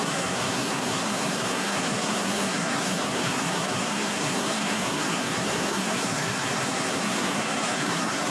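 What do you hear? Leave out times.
Large MAN V-type diesel engine of a generator set running steadily on test, a loud, dense, unchanging engine noise with a strong low hum and a faint steady tone above it.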